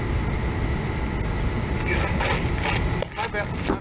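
Steady low outdoor rumble, with faint voices coming in about halfway through and two sharp knocks close together near the end.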